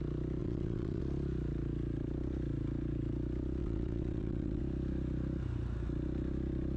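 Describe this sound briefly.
Dirt bike engine revving up and down repeatedly while riding.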